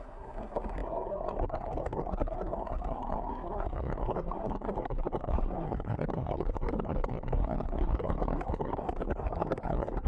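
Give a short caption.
A bicycle being ridden, recorded from the bike.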